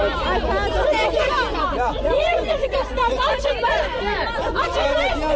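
A crowd of people shouting and talking over one another in a scuffle, many raised, high-pitched voices overlapping without a break.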